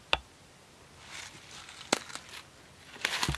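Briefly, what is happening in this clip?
Footsteps crunching through dry leaf litter, quiet.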